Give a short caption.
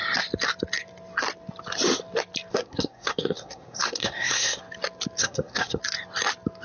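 Close-miked chewing and crunching of food, a quick, irregular run of sharp crunches and wet mouth sounds, over a faint steady hum.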